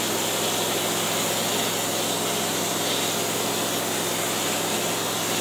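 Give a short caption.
Texture hopper spray gun spraying ceiling texture: a continuous hiss of air and spray over the steady hum of the air compressor that feeds it.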